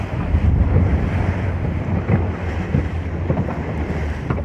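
Motor boat's engine running steadily under way, a constant low hum, with wind buffeting the microphone and water rushing and slapping against the hull in choppy sea.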